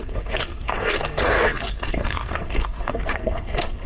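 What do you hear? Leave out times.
Close-miked mouth sounds of a man biting into and chewing a chunk of stewed beef with tendon and skin: a steady run of irregular smacks and clicks.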